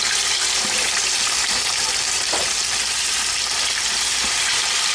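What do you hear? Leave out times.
Whole snapper deep-frying in a pan of hot oil, a steady dense sizzle and bubbling; the oil has been dusted with wheat flour to keep it from spattering.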